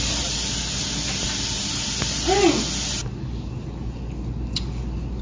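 Steady broad hiss that cuts off abruptly about three seconds in, leaving a quieter background with a few faint clicks.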